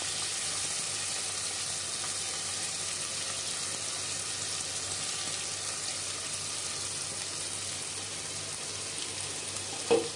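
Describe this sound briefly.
Chopped onion frying in hot oil with whole spices in an aluminium pressure-cooker pan: a loud, steady sizzling hiss that eases a little as the onion starts to cook.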